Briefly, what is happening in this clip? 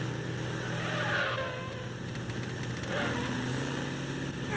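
Heavy truck engine running hard at highway speed, with dense road and tyre noise. A few sweeps fall in pitch as vehicles go by.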